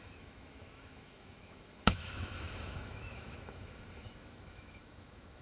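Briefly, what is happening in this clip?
Aerial fireworks shells bursting at a display.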